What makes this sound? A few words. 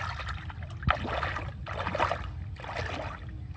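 wading footsteps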